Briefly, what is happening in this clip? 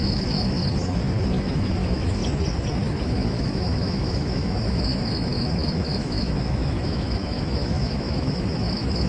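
Insects trilling steadily at a high pitch, the trill breaking into fast pulses in several stretches, over a steady low rumble of background noise.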